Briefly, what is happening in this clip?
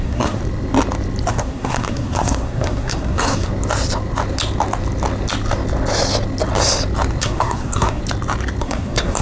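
Close-up chewing and crunching of a mouthful of spicy Wai Wai instant noodles with lettuce: many small crisp crunches in an uneven run, over a steady low hum.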